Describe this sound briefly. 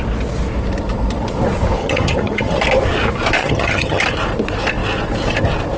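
Inside the cab of a Nissan Titan pickup crawling along a rough, rocky dirt trail: a steady low rumble of engine and tyres, with frequent sharp knocks and rattles as the truck jolts over the bumps.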